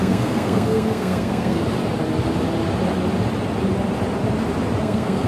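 Steady rushing noise of water washing past a moving cruise boat, with wind on the microphone.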